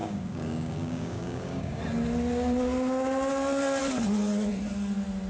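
Inline-four sport motorcycle engines accelerating past. The revs climb steadily, fall away sharply about four seconds in, then settle to a steadier engine note.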